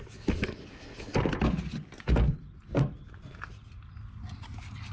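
Handling noise: several irregular knocks and clunks from tools and a multimeter being handled, the loudest a little over two seconds in, then a faint low rumble.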